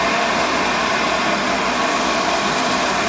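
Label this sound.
gas torch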